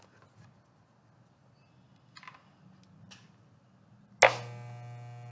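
Electric hair clippers fitted with a guard: a few soft handling knocks, then the clippers are switched on with a sharp click about four seconds in and run with a steady, even hum.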